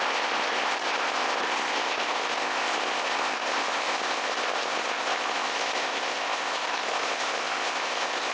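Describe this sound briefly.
Heavy rain falling steadily on stone steps and leaves, a constant patter.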